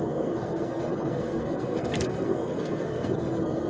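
Steady engine and tyre drone heard inside a car's cabin while cruising, with one brief faint click about two seconds in.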